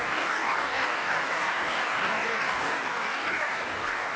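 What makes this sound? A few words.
applause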